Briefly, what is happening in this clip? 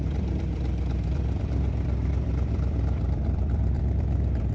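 A truck engine idling steadily, heard as a low, even rumble.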